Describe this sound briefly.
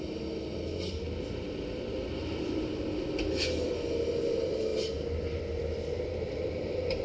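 Diesel engines of Hino dump trucks running as a convoy comes up the muddy haul road, the engine note slowly rising and growing louder as they approach.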